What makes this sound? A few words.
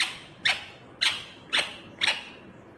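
parakeet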